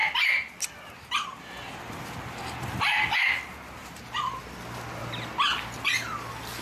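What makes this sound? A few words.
puppy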